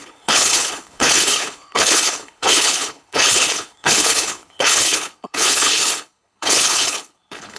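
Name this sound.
blender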